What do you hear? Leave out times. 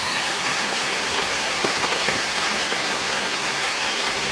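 Shallow rocky stream and small waterfall running steadily, with a few small sharp sounds over the rushing water.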